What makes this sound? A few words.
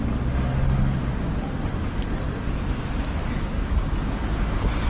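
traffic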